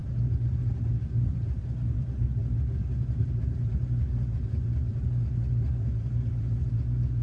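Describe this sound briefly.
Motorboat engine running steadily while the boat is under way, a low even drone.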